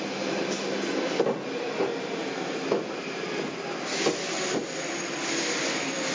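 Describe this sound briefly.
Stockholm metro C6 carriage rolling slowly through a station, heard from inside the car: a steady rumble of the running gear with a scatter of short wheel knocks.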